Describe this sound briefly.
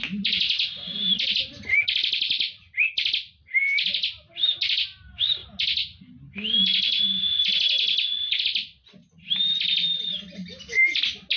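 Bar-winged prinia (ciblek kristal) singing in its rapid rattling 'ngebren' style.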